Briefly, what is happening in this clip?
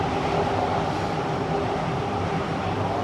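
Kawasaki–CRRC Qingdao Sifang CT251 metro train running between stations, heard from inside the passenger car: a steady rumble of the wheels on the rails under a low, even hum, with a few faint clicks.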